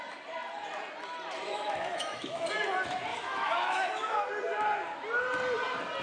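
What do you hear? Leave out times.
Live basketball game in a gym: a ball bouncing on the hardwood court, sneakers squeaking and players and spectators calling out, echoing in the hall.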